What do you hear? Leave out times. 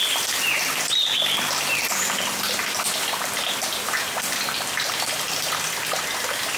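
Light splashing and dripping of water in a shallow pool where an orange-headed thrush is bathing.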